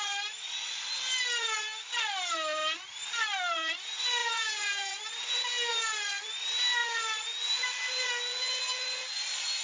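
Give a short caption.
Handheld electric trim router cutting along the edge of a wooden tabletop. Its high whine dips and recovers over and over as the bit bites into the wood.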